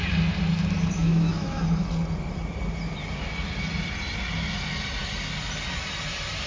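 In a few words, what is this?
rumble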